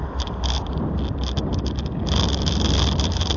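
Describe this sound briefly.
Bicycle rolling over brick paving.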